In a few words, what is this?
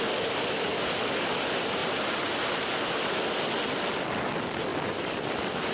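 wind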